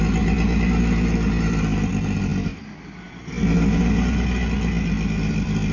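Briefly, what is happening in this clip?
Engine of a truck loaded with logs running as it drives down a dirt mountain road.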